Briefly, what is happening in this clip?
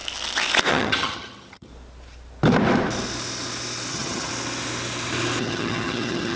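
Worn boot sole being pried and peeled away by hand, with irregular scraping and tearing.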